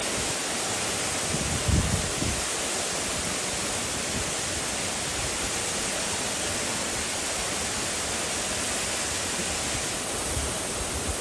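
Steady rush of water from Henrhyd Falls and the rocky stream below it, an even hiss with no breaks. A brief low thump about one and a half seconds in.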